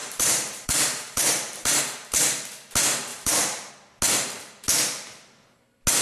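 Taurus PT 24/7 G2 CO2 gas blowback airsoft pistol firing shot after shot, about two a second, each a sharp crack with the slide cycling, trailing off briefly in the room. A pause of about a second comes near the end before two more quick shots.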